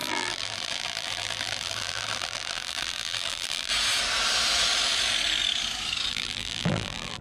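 Angle grinder with a cutoff wheel cutting the casting ridge of a CD009 transmission's aluminium bellhousing, a steady grinding with a high whine. About six and a half seconds in, the grinder is switched off and winds down, with a single thump.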